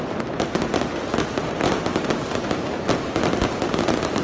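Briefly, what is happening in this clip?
Fireworks display: aerial shells bursting overhead in a rapid, unbroken barrage of bangs.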